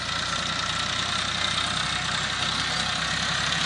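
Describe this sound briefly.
Massey Ferguson 1035 DI tractor's three-cylinder diesel engine running steadily under load while pulling a cultivator through dry soil.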